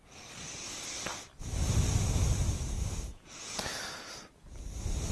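A motorcyclist breathing close to a microphone inside his helmet: two breaths, each a softer swell of breath noise followed by a louder one, with short pauses between.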